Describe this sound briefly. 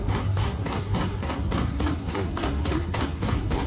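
Film cutting and perforating machine running.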